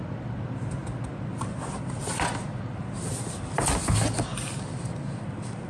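Cardboard model-kit box being handled and turned over by hand: light rustling and sliding, one sharp tap about two and a half seconds in, then a quick cluster of knocks a little over a second later.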